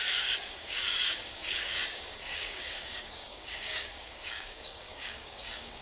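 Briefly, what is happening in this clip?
Steady high-pitched chorus of crickets and other insects.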